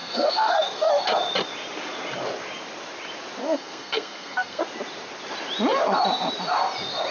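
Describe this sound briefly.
Short animal calls at irregular intervals, with small birds chirping high now and then in the background.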